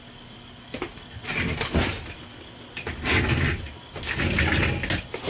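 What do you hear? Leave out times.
A person moving about close by.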